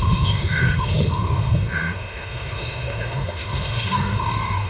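Bush ambience: short bird calls repeated every second or so over a steady high insect whine and a low rumbling noise.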